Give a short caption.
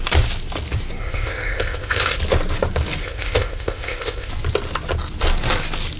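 Foil trading-card pack wrapper crinkling and being crumpled in the hands, with irregular sharp crackles.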